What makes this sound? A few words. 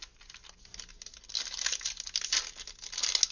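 foil wrapper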